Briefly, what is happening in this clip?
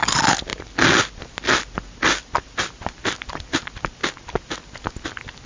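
Close-miked crunching and chewing of crisp square potato and sweet potato chips in the mouth.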